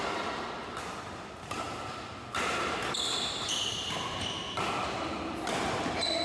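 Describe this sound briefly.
Badminton rackets striking a shuttlecock back and forth in a doubles rally.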